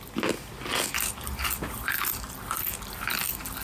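A person chewing a raw carrot stick close to the microphone: a run of irregular crunches.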